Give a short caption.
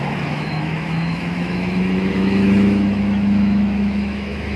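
Heavy road traffic.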